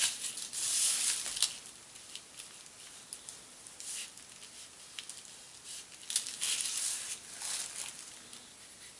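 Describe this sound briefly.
A DecoColor paint marker scratching on a paper hang tag, with the tag rustling as it is moved by hand.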